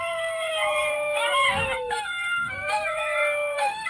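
A group of sled dog puppies howling together. Long howls slide slowly down in pitch, overlapped by shorter, higher wavering cries from the other pups.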